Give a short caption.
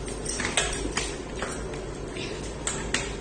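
Metal spoon clinking and scraping against a cooking pan of peda mixture.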